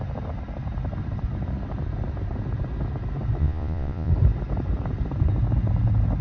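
Car engine and road noise heard inside the closed cabin while driving: a steady low rumble, with a couple of light thumps near the middle.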